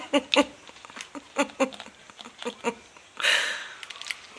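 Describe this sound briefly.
A person laughing in short, breathy bursts of quick pulses, with a few brief rustles in between.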